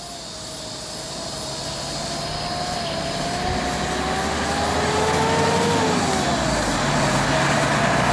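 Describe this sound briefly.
Small engines of three-wheeler auto-rickshaws running close by, steady and loud.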